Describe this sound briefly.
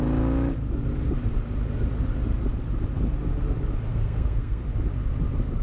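Husqvarna Nuda 900's parallel-twin engine running on a steep downhill ride through hairpins, its revs repeatedly rising and falling with brief breaks as the throttle is closed and opened or gears are changed.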